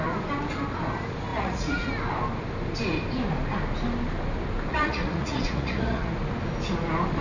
Taipei Main Station, Taiwan - Platform
walking in the Platform, Zoom H4n+ Soundman OKM II